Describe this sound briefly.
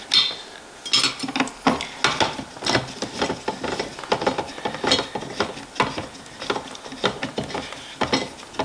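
Screwdriver turning the mounting screws of a Cooler Master Hyper 212 Black Edition CPU cooler down onto their standoffs: an irregular run of small clicks and scrapes, with a few sharper clicks. The screws are being driven a few turns at a time in a crisscross order until they bottom out.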